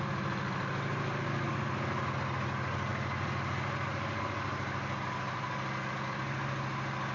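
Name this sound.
motorcycle engine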